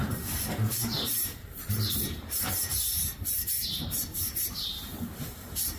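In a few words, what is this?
bird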